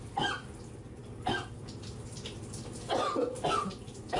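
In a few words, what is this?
cough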